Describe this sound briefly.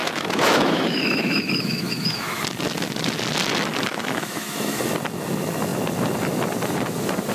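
Motorboat running at speed across open water: a steady engine hum under rushing wind and water, with gusts of wind buffeting the microphone.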